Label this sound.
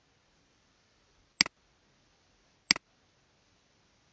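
computer mouse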